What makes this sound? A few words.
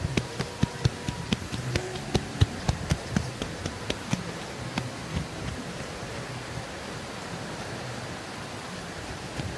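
clicks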